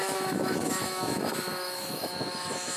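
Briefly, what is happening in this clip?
Twist 60 3D radio-control model airplane's engine and propeller buzzing overhead, the pitch rising and falling as the throttle changes during aerobatics.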